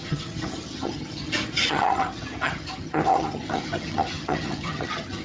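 Tulsi (holy basil) leaves being pounded to crush them: about a dozen hard, irregular knocks and clinks.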